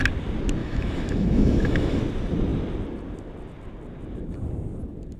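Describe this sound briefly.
Wind buffeting the microphone of a camera during a tandem paraglider flight.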